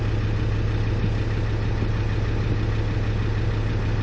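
Land Rover Discovery 2's Td5 2.5-litre five-cylinder turbo-diesel idling steadily at about 760 rpm, still warming up after a cold start, heard from inside the cabin.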